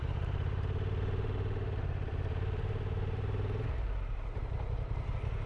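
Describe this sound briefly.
Honda XL750 Transalp's parallel-twin engine running steadily at low speed while the bike rides over a gravel track. Stones crunch under the tyres, and a few sharp knocks come through.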